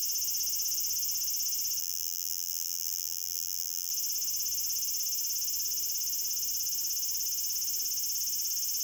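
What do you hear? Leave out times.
A cicada singing on the ground close by: one continuous high, buzzing drone.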